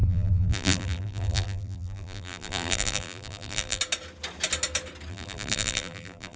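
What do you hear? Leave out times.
A large diesel farm tractor engine running steadily and loudly.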